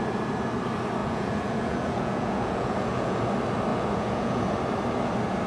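Refrigeration condensing unit of a luggage X-ray machine running with a steady hum, while low on refrigerant charge and being topped up.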